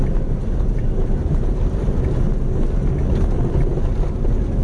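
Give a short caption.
In-cabin road noise of a Jeep Grand Cherokee driving a sandy dirt road: a steady low rumble of tyres on sand and a little washboard, with the engine underneath.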